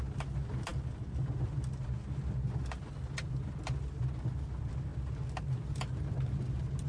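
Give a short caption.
Steady low rumble of a car's engine and tyres heard from inside the cabin while driving.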